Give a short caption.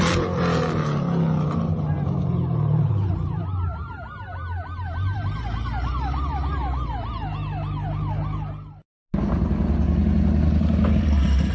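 A car's exhaust backfires with several loud bangs as the engine revs drop, the tailpipes spitting flames.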